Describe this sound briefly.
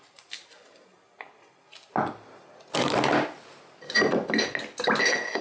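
Clattering and clinking of paintbrushes and painting tools being handled in a container.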